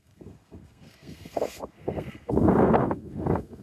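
Wind buffeting a phone's microphone in irregular gusts, building to a loud, dense rush in the second half.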